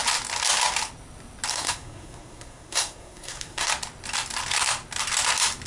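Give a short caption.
Plastic DIY Type C 3x3 speedcube clicking as its layers are turned.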